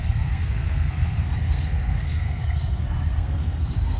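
Outdoor ambience: a steady low rumble with birds chirping high above it, a quick flurry of chirps in the middle and a few more near the end.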